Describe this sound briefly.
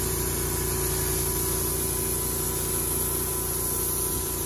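Norwood LumberPro HD36 band sawmill running as its band blade cuts through a red pine log, a steady engine drone under load.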